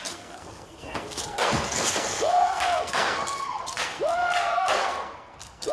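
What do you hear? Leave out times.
Commotion of a staged fight: repeated thuds, slams and crashes mixed with people's voices.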